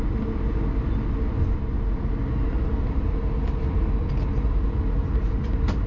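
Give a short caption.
Cabin noise of an Airbus A220-300 on the ground before takeoff, its engines at low power: a steady low rumble with a constant hum.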